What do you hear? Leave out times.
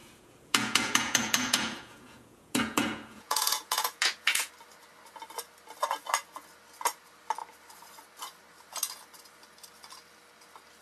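Body hammer tapping dents out of a thin copper tea kettle from the inside.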